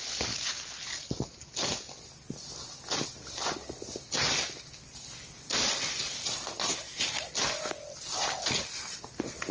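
Footsteps through dry leaf litter and undergrowth, with leaves and branches brushing past: irregular rustling broken by sharp snaps about once a second.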